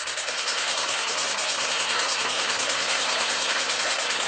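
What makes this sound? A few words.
excavator engine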